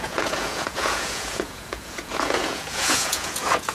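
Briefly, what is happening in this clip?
A cardboard gift box being handled and opened by hand: soft rustling of paper and card with a few light clicks and taps.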